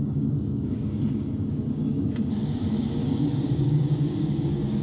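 Saab 340B turboprop engine start heard from inside the cabin: a steady low rumble, with a whine that begins rising slowly in pitch about halfway through as an engine spools up.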